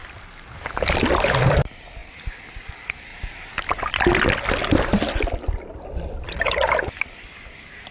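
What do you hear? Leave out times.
Surf water splashing and sloshing over a waterproof camera bobbing at the surface.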